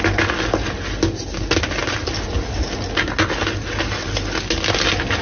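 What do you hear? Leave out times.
Hands crushing and crumbling blocks of reformed gym chalk: an uneven run of dry crunches and crackles as the blocks break apart and powder spills.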